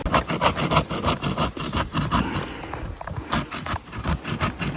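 Dry branches and brush in logging slash crackling and rustling underfoot, a run of irregular light snaps and scrapes.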